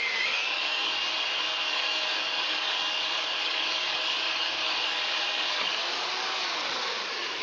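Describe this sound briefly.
Electric hand drill boring a 3/8-inch bit through a wooden stock.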